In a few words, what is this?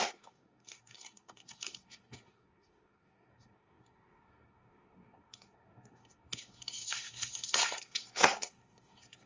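card pack wrapper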